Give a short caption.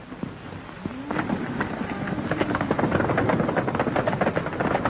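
Several horses galloping.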